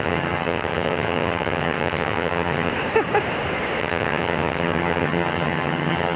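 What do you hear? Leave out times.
Strong wind buffeting the microphone over the steady wash of wind-driven waves breaking on the lake shore.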